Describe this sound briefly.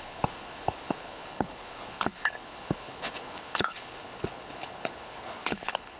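A small axe splitting kindling on a chopping stump: over a dozen sharp wooden knocks and cracks, irregularly spaced.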